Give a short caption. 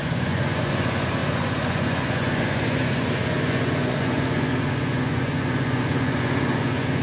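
An engine idling steadily: a constant low hum with several steady tones that stays at the same level throughout.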